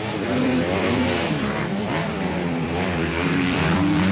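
Motocross bike engines revving, the pitch rising and falling again and again as the throttle opens and closes.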